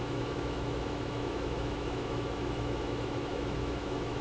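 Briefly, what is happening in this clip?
Steady low hiss with a faint electrical hum: the recording's background noise, with no other event.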